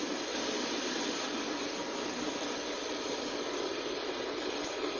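Cotton candy machine running during its warm-up, its spinner head and gas flame heating: a loud, steady rushing whir.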